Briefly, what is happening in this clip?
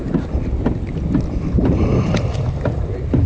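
Wind buffeting the microphone on an open boat in choppy water: a steady low rumble.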